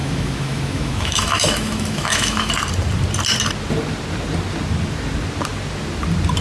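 Sharp taps of an Apple Pencil tip on the iPad's glass screen, in three small clusters about a second apart with the last the loudest, over a low steady room hum.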